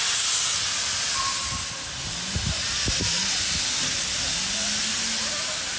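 Small steam tank locomotive hissing steam: a loud hiss that eases off about one and a half seconds in to a softer steady hiss, with a couple of low knocks shortly after.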